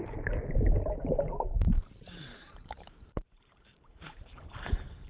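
Pool water sloshing and gurgling, heard through a submerged camera: a muffled underwater rumble for about two seconds, quieter after that, then splashing as the camera breaks the surface near the end.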